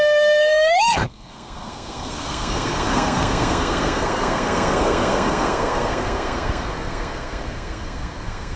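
Sea waves breaking and surf washing up a sandy shore, with wind on the microphone; the wash swells a few seconds in. It opens with a loud, steady horn-like tone that stops abruptly about a second in.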